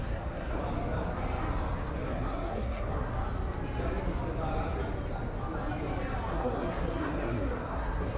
Yilan Station, Taiwan - On the platform
On the platform waiting for the train, Station broadcast messages, Trains arrive at the station, Binaural recordings, Zoom H4n+ Soundman OKM II
Yilan County, Taiwan, 8 November 2013, 12:03